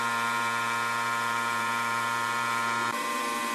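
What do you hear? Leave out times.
Compressed-air spray gun hissing as it sprays finish onto a wooden door frame, over the steady hum of an air compressor motor; the hum shifts a little a few times.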